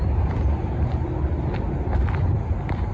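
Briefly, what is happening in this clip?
Footsteps on a dirt woodland trail.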